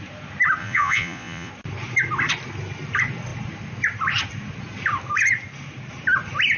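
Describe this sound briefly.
Caged variable pitohui calling.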